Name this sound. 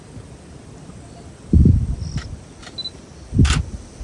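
ambience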